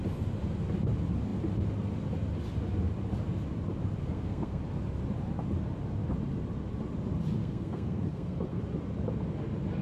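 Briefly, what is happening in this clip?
Small ride train running along its track, heard from an open passenger carriage: a steady low rumble of wheels on rails with scattered clicks and rattles from the carriages.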